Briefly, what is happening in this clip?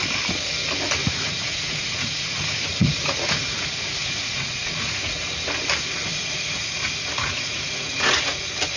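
Steady low hiss with a few light clicks and knocks.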